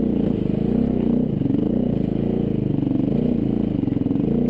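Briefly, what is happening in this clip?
Dirt bike engine running under load on a rutted climb, its pitch rising and falling with the throttle.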